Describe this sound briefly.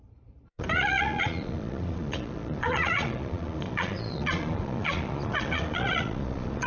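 Domestic cats chattering, the 'ekekek' prey call: a run of short, quivering chirps with clicks between them, typical of a cat that sees a bird or insect it cannot reach.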